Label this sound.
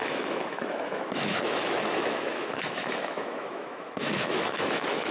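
fireworks cake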